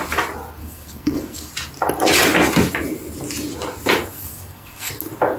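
Pages of a thick hardcover comic omnibus being turned by hand: faint, brief paper swishes and rustles, several in a row.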